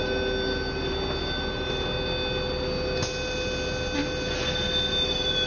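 Copenhagen Metro train standing at a station with its doors open, giving a steady electric hum of several high tones. A hiss joins about two and a half seconds in.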